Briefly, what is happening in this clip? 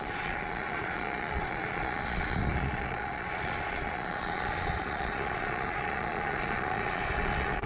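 Small gas turbine of a Skymaster Viper model jet running on the ground, a steady high-pitched whine over a rushing jet noise as the model taxis.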